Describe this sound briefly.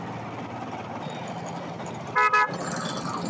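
Royal Enfield motorcycle riding in slow city traffic: steady engine and road noise.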